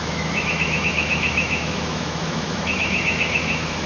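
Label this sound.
animal call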